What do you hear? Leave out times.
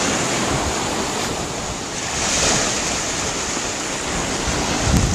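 Small waves washing up on a sandy beach in a steady hiss that swells and eases several times, with wind buffeting the microphone now and then.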